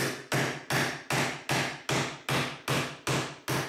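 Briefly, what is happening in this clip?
Hammer striking a wood chisel set against the bottom of a wooden skirting board, cutting into it. A few scattered blows come first.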